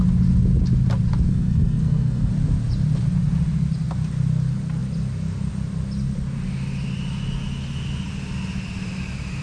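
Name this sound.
engine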